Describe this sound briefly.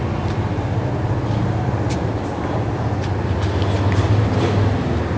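Steady low rumbling background noise, even throughout, with a few faint clicks.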